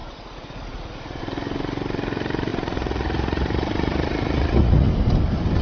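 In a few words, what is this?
motorcycle engine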